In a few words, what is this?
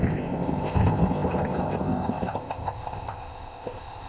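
air bubbles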